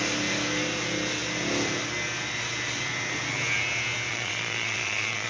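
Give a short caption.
Electric hair clippers buzzing steadily as they cut hair.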